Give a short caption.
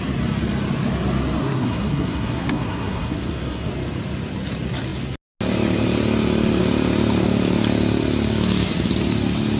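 A motor vehicle engine running steadily, with a low hum.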